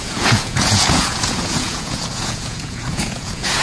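Soft rustling and scuffing of tent nylon and a sleeping mat as a person shifts while sitting in a tent doorway, in a few short bouts with a longer one near the end.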